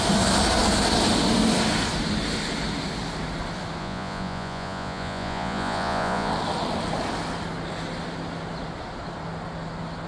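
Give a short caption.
Outdoor rain-shower ambience: a steady hiss with two louder swells.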